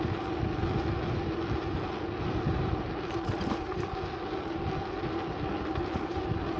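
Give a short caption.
A vehicle running with a steady hum over continuous traffic-like noise.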